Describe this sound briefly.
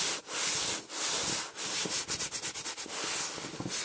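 Fingers scratching and rubbing the fabric cover of a cushion in a fast run of strokes.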